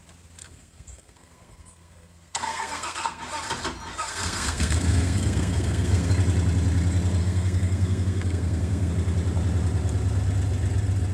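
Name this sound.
truck engine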